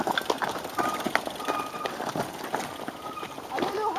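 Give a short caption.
Cyclo-cross bikes ridden past on a leaf-covered dirt track, with many short clicks and crackles of tyres, chains and dry leaves and short high squeaks recurring throughout.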